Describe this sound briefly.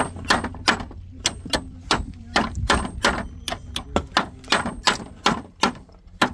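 Hammer driving nails into the pine slats of a wooden pallet.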